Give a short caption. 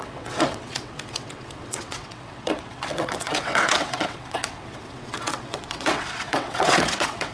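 Hands handling a foam model airplane in polystyrene packaging and plastic wrap: irregular rustling and crinkling of the plastic, with sharp clicks and taps and scissors cutting the wrap.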